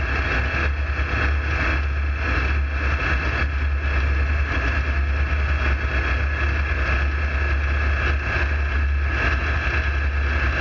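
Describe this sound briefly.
Ultralight aircraft's engine and propeller running steadily in flight: one even, unbroken drone.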